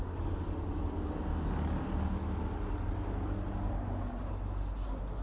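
Hand sanding of primer surfacer on a car's steel door panel with sandpaper wrapped around a flat wooden sanding block: continuous back-and-forth rubbing strokes, working out sanding marks in the primer.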